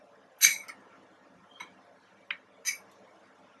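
A metal spoon clicking against a ceramic bowl as it stirs chunks of cooking chocolate, about five sharp clicks with the first one the loudest, over the faint simmer of the water bath beneath.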